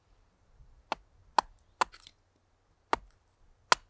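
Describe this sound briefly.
Small carving axe hewing a wooden spoon blank against a chopping stump.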